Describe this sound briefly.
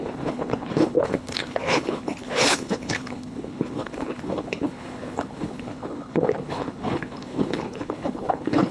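Close-miked eating sounds: a person biting and chewing mouthfuls of Oreo-topped cream cake, with scattered soft crunches of the chocolate cookie and wet mouth clicks. A low steady hum runs underneath.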